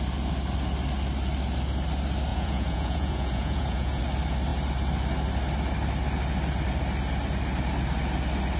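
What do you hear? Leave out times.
Combine harvester working in standing wheat.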